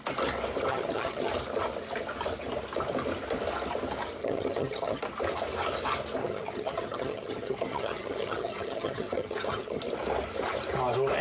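Honey-water for mead stirred with a spoon in a plastic jug: liquid sloshing, with small irregular knocks and scrapes of the spoon against the jug.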